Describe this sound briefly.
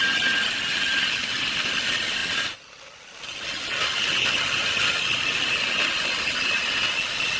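Handheld angle grinder with a diamond blade cutting ceramic tile.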